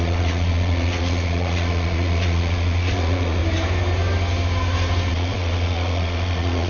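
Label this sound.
machine hum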